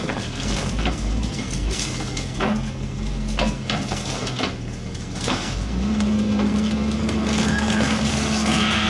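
Doosan DX140 wheeled excavator's hydraulic crusher jaws biting into reinforced-concrete rubble, with repeated sharp cracks and snaps of concrete breaking away from the steel rebar, over the drone of the diesel engine. About two-thirds of the way in, the engine note steps up and holds steady as the jaws work under load.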